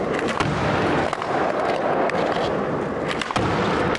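Door-hinged folding skateboard rolling on a smooth concrete floor, with sharp clacks from the board: a loud one about half a second in, a few lighter ones, and a quick cluster near the end as it meets the ledge.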